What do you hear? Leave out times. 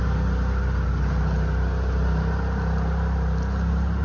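Gravely riding mower's engine running continuously, its pitch dipping and rising several times.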